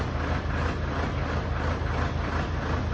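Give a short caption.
Tractor's diesel engine running steadily while it powers the hydraulics of a crash barrier installation machine.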